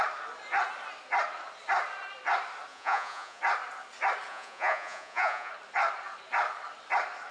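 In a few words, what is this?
dog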